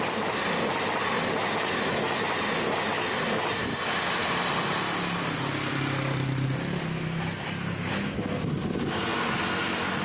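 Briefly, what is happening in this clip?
Taiwan Railways EMU3000 electric multiple unit running past at speed: a steady rush of wheel and rail noise.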